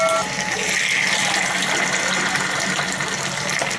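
Marinated fish steaks sizzling and crackling as they shallow-fry in hot oil in a frying pan. A ringing chime fades out at the very start.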